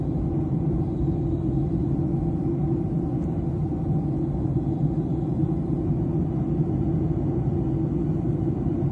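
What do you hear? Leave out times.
Steady cabin rumble of a Boeing 737 in flight, heard from a window seat over the wing: turbofan engine noise and airflow, deep and even, with no change in pitch or level.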